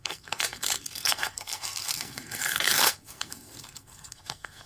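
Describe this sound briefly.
An AFL Team Coach 2024 trading-card pack wrapper being torn open and crinkled, with sharp rips.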